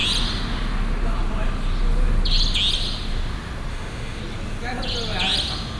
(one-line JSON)
{"title": "Huanya, Yanshui Dist., Tainan City - at the intersection", "date": "2018-05-07 19:33:00", "description": "At the intersection, Bird call, Traffic sound, Dog barking\nBinaural recordings, Sony PCM D100+ Soundman OKM II", "latitude": "23.29", "longitude": "120.24", "altitude": "9", "timezone": "Asia/Taipei"}